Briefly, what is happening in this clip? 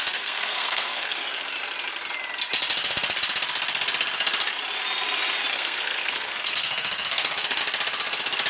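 A 75-pound corded electric Makita demolition hammer with a spade bit breaks up compacted soil.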